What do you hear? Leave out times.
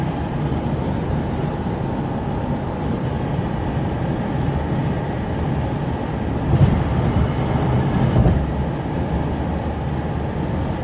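Steady road and engine noise inside a car's cabin at highway speed.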